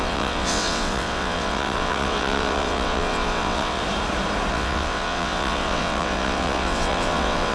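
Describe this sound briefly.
Diesel-electric locomotives of the 82 and 81 classes hauling an empty coal train, approaching slowly with a steady low engine rumble that grows slightly louder.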